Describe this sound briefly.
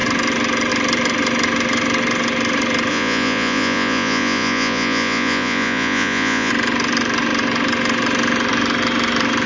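A steady, unchanging mechanical running noise with a constant hum, like a small motor.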